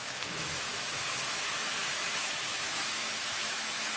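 Sliced beef and onions sizzling steadily in a nonstick wok while a spatula stirs them, the beef's own juices cooking off in the pan.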